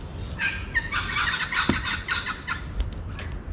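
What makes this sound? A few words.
campfire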